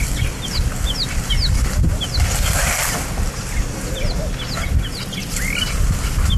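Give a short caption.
Small birds chirping, with many short, high, falling notes repeating throughout, over a low rumble with occasional thumps.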